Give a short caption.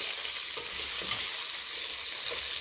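Chunks of potato, carrot and boiled beans sizzling as they fry in a nonstick wok, stirred with a wooden spoon that scrapes lightly along the pan.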